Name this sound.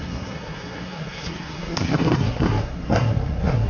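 dirt bike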